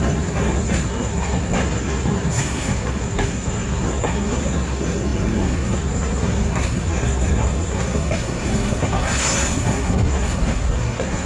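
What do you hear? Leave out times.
Passenger train running on the rails, heard from an open coach door.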